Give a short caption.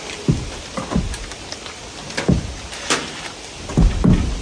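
Tools and gear being handled and set down: irregular knocks, bumps and rattles.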